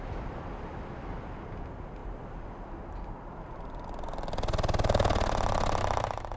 Hálsasveitarvegur, Iceland - Cold wind through garage door
Cold wind through garage door.
5 June 2019, 15:00